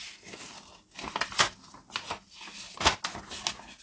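A folded paper quick start guide being unfolded in gloved hands: irregular paper rustling and crinkling, with sharp crackles about one and a half seconds in and again about three seconds in.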